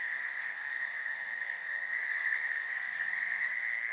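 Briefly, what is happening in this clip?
Chorus of about ten Fowler's toads calling together, their buzzing calls overlapping into a steady high drone. A few times a single gray tree frog gives a short, lower trill.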